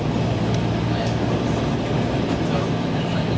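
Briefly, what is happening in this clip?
Electric passenger train running, heard inside the carriage: a steady low hum over the rolling rumble of the wheels on the rails.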